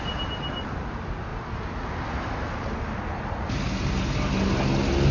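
Full-size van towing an Airstream travel trailer drives up and pulls in close, its engine and tyres growing louder over the last two seconds, over a steady wash of road traffic noise.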